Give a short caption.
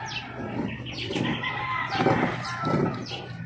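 Chickens clucking and calling in the background, joined by light splashing and dripping of water as a small model boat is lifted out of a basin of water.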